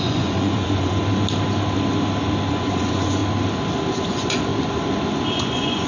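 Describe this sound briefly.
Steel ladle stirring thin semolina batter in a steel pan, with a few light clinks of the ladle against the pan, over a steady hum.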